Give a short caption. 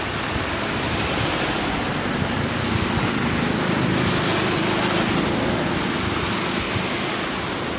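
Steady rushing of wind on a phone microphone over open lake water.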